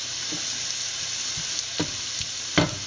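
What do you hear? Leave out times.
Sliced onions, green chillies and garlic sizzling in oil in a ceramic-coated frying pan as turmeric powder is stirred in, a steady hiss with a few knocks and scrapes of a wooden spatula against the pan.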